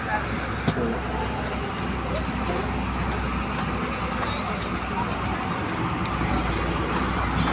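Steady outdoor street noise with distant traffic, and a few sharp clicks from footsteps on the gravel road.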